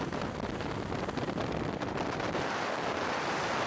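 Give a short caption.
Wind rushing over the microphone at downhill-skating speed, mixed with a steady road roar from wheels rolling on asphalt.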